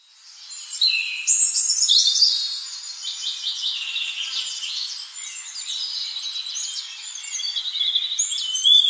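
Birds chirping and trilling: many overlapping high-pitched calls and quick trills, starting after a brief silence.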